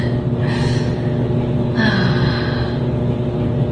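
A woman's breaths, a sharp intake at the start and soft breathy sighs about one and two seconds in, over a steady low hum.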